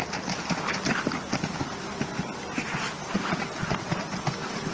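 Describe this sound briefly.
Horse's hooves beating on a sand arena at a trot, a steady run of soft thuds, with a few louder rushes of noise.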